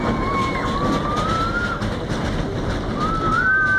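Dragon-shaped kiddie roller coaster running on its track: a steady rushing rumble, with long high squeals that glide slowly down and up, one near the start and another from about three seconds in.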